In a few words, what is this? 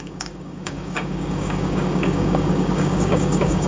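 hum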